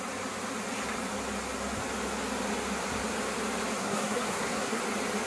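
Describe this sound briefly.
A swarm of honeybees buzzing steadily in the air and over an open hive box, a dense even hum.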